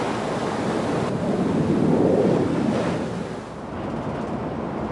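Transrapid maglev train passing at speed on its guideway, heard as an even rush of air. It swells about two seconds in and drops back near four seconds.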